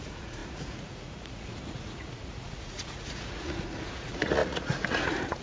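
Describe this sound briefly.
Pebbles and gravel clicking and scraping as a gloved hand and a small hand tool dig through wet, stony soil.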